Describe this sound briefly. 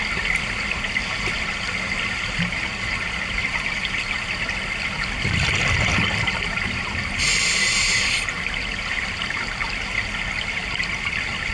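Water trickling and running steadily.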